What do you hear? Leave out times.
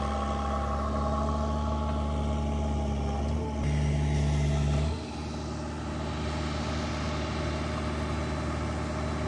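Diesel engine of a JCB 3DX backhoe loader running steadily at a work site. Its note and level shift a few times as the load changes.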